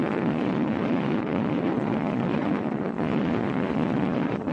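Steady rushing wind noise on the microphone, a dense even roar with no distinct tones.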